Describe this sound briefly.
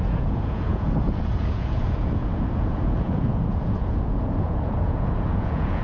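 Steady road and engine noise of a car being driven, mixed with wind on the microphone.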